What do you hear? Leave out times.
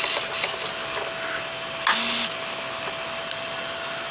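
Small RC servos whirring in short spells as the transmitter sticks are moved, over a steady thin high hum.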